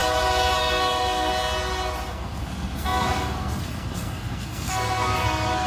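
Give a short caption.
A freight locomotive's multi-chime air horn sounds a grade-crossing sequence of long blasts with a couple of short ones. Beneath it, the heavy rumble of the passing diesel locomotives gives way to the clatter of double-stack intermodal cars rolling by.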